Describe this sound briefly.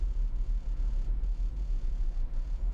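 A steady low rumble, with no other distinct sound.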